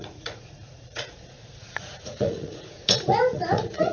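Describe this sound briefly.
Wooden puzzle pieces clacking and knocking against a wooden inset puzzle board and tabletop as a child handles and fits them in, in sharp irregular knocks scattered throughout.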